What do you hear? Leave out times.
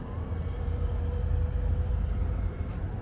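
Steady low rumble of outdoor city background noise with a faint steady hum over it.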